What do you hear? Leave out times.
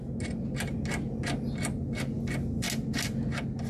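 Metal clicks and knocks from work on the mounting bolts of a split-type air conditioner's outdoor unit on its wall bracket.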